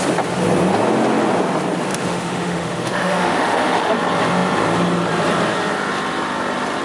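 Jeep engine running at low, slightly varying revs while crawling a steep off-road dirt trail.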